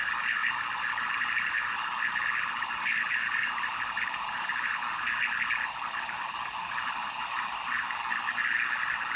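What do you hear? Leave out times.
Stryker SR-955HP radio's speaker giving out a steady, loud hissing, rushing noise received on 27.557 MHz: an odd signal that floats slowly through the frequencies, which the operator likens to a long train passing and others would call atmospheric noise.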